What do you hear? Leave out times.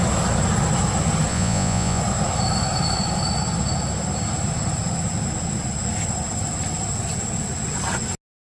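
A steady low mechanical drone, like a motor running.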